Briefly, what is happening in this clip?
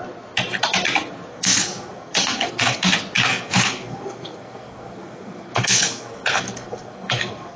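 Computer keyboard being typed on: three runs of quick key clicks with short pauses between them.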